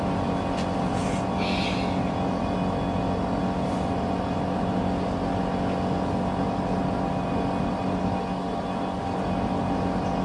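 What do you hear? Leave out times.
A steady machine hum, like a motor or engine running, holding several constant tones without change.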